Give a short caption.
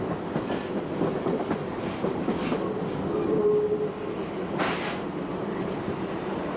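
Excursion train heard from aboard a passenger car as it rolls out: wheels clicking over rail joints over a steady rumble, gradually getting louder, with a couple of sharp metallic clanks.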